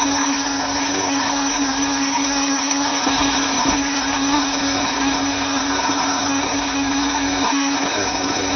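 450 W Gongjue 8018LCD hot air gun running: its fan motor gives a steady hum over a faint hiss of blown air.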